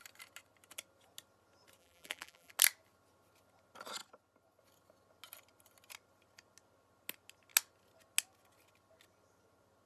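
Plastic Xbox One controller shell parts handled and pressed together, giving a string of irregular sharp clicks and short rattles, the loudest about two and a half seconds in and again about seven and a half seconds in.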